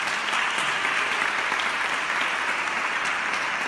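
Audience applauding: many people clapping hands together, steady and sustained.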